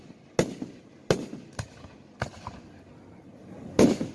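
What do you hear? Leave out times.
Aerial firework shells bursting: about a dozen sharp bangs at uneven intervals, a few with a longer tail after the bang.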